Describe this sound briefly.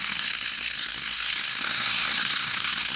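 Homemade 40-watt spark gap Tesla coil firing: a steady buzzing crackle from the spark gap and arcs. It shifts in level a few times and starts and stops abruptly.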